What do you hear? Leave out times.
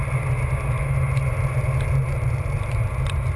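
Chase vehicle driving over wet beach sand: a steady low rumble of engine, tyres and wind that stays even throughout.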